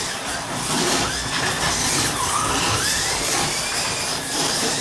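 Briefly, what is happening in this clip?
Electric motor of a 1/32 slot-car race truck (Mabuchi FK130) whining as the car laps the track, its pitch rising and falling as it speeds up and slows, over the rattle and rubbing of the car and its guide in the slot.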